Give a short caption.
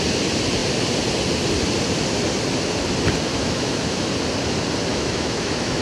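Ocean surf breaking along a sandy beach: a steady rushing wash that swells and eases slowly.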